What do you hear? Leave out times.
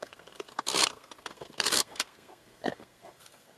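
A steel ruler scraping and tapping inside a plastic funnel, pushing dry powder down into a bottle. It comes in irregular bursts of scratchy, crunchy noise.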